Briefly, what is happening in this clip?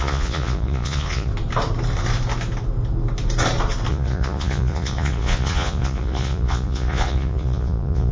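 Irregular clicks, taps and scrapes as hands work at the plastic box of a recessed medicine cabinet, over a steady low hum.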